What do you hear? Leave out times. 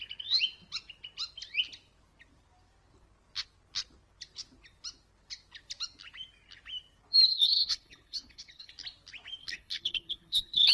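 Sikatan emas, a Ficedula flycatcher, singing in bursts of fast, high chattering and trilling phrases, with short pauses between the bursts.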